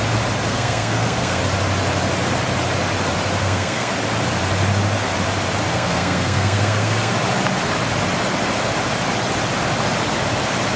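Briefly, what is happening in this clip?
Loud, steady rushing of a swollen river.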